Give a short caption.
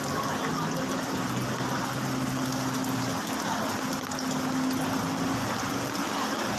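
Floodwater splashing and rushing against the side of a vehicle as it drives through a flooded street, with the vehicle's engine humming steadily underneath.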